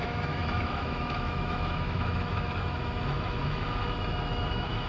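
A steady, loud mechanical rumble with a faint hum running through it.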